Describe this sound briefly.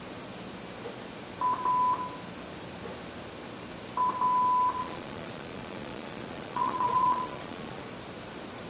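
Television test tone of about 1 kHz, heard through a TV set's speaker.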